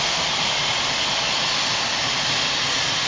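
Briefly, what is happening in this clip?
Steam locomotive venting steam: a steady, loud hiss with no exhaust beat.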